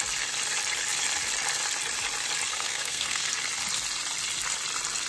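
Battered cod fillets deep-frying in hot oil in a pot: a steady sizzle with fine crackling.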